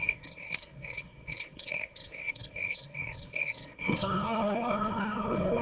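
Crickets chirping in a fast, even rhythm of short chirps at two alternating pitches, about three to four a second. The chirping cuts off abruptly about four seconds in and gives way to a steady low hum with some drifting tones over it.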